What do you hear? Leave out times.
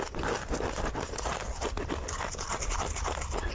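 Hard frozen crushed ice being bitten and chewed close to a lapel microphone: a dense, continuous run of crackling crunches.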